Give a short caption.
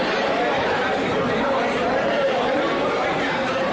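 Many people talking at once in a large hall: a steady hubbub of overlapping voices with no single speaker standing out.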